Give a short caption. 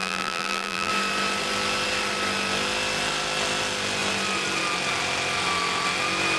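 Budget mains-powered SDS hammer drill boring into a concrete floor.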